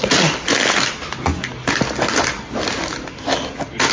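Rustling and light knocking of plastic containers and packaging being handled and packed into a lunch box, in irregular bursts, the loudest about half a second in and again near the end.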